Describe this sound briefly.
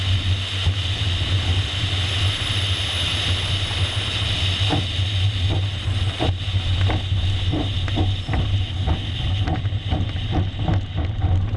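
Steady rush of air over a PIK-20 sailplane gliding in on final approach.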